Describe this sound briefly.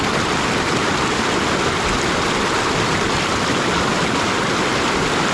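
Shallow mountain river rushing and churning over boulders in a small rapid, a steady, even rush of water.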